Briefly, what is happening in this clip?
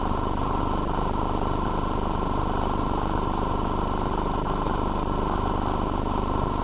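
Steady, unchanging machine hum like an idling engine, with a constant high whine over it, from the running sewer-inspection camera equipment.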